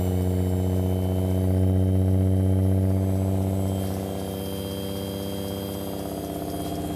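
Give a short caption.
Home-built air raid siren running at low speed, its rotor driven by a universal washer motor, giving a steady low resonant tone with a stack of overtones.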